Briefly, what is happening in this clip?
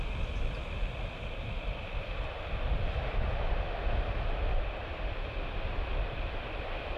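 Boeing 737-800 jet engines (CFM56-7B) whining steadily on approach and landing over a heavy low rumble.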